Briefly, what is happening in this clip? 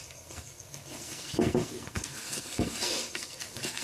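Nylon plate carrier panels being handled and fitted together.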